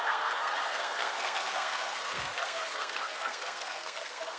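Studio audience laughing and applauding after a punchline, loudest at the start and slowly dying down. A soft low thump about two seconds in.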